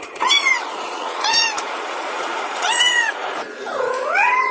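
A recording of a kitten meowing, about four high-pitched cries, the last one longer, dipping and then rising in pitch: a kitten calling for its mother.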